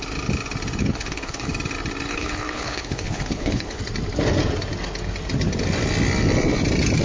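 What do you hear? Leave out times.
Small motorcycle engine running as it rides slowly over the level crossing.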